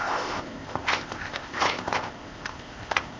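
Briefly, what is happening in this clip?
Toy packaging being handled: the cardboard box and its plastic tray rustling and crinkling.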